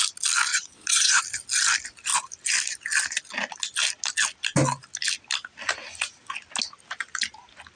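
Someone crunching and chewing potato chips close to the microphone: a long run of irregular, crisp crunches.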